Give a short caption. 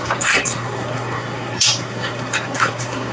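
Close-miked chewing of crispy fried pork chop: a string of short, sharp crunches and wet mouth clicks.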